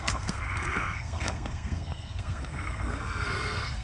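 A horse breathing hard close to the microphone, two long noisy breaths about two seconds apart through flared nostrils: laboured breathing, the horse struggling.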